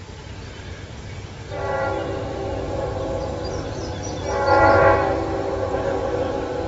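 Locomotive air horn of an approaching train still out of sight, sounding faintly in a long blast from about one and a half seconds in and swelling louder around the middle, over a low steady rumble.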